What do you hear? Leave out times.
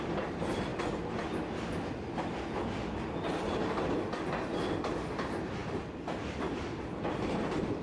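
New York City Subway R46 train pulling out along the platform, a steady loud rumble of wheels on rail with a continual clatter of clicks over the rail joints.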